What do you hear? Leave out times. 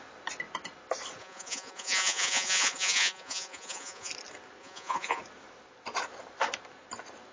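Clear plastic bag crinkling and rustling in irregular bursts as a power adapter is unwrapped from it.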